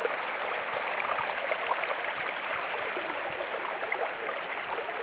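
Floodwater flowing in a strong current across a submerged road: a steady rushing of water.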